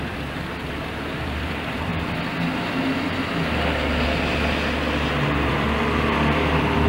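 Steady rain, with a car driving past on the wet road; its tyre hiss and engine grow louder from about three and a half seconds in and peak near the end.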